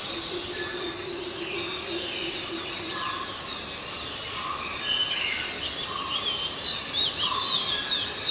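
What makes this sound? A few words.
birds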